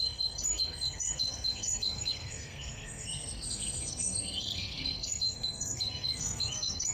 Soundscapes > Nature
Dawn chorus along railway line, great tit (Delamere Forest)
📍 Delamere Forest, England 08.04.2025 6am Recorded using a pair of DPA 4060s on Zoom F6 Birds identified by Merlin: Great Tit, Eurasian Wren, Common Wood Pigeon, Eurasian Blackbird
birdsong, dawn-chorus, nature, spring, forest, birds, field-recording